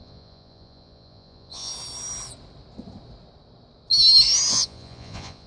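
Downy barred owl nestling giving two raspy, hissing screeches, one about one and a half seconds in and a louder one about three and a half seconds in: food-begging calls while it is being hand-fed.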